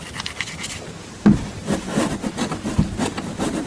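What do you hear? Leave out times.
Hands working a piece of soft clay, rolling it into a coil against the table.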